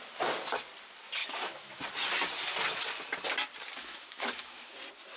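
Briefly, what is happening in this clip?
Scattered clicks, knocks and rustling from someone climbing into a tractor cab and moving about among its fittings and controls, with no engine running.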